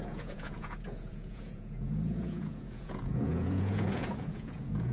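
Dodge Ram pickup's engine revving in surges on a rough trail, pitch climbing about two seconds in, again a little after three seconds and near the end, heard from inside the cab.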